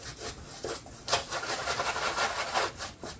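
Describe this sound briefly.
Shaving brush working shaving-soap lather over the face and chin: rapid wet brushing strokes, in spells broken by brief pauses.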